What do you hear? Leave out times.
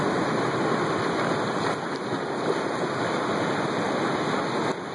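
Ocean surf breaking and washing in over rock and sand in the shallows: a steady rush of water, with a few brief dips in level.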